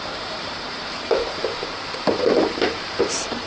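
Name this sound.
spatula and pan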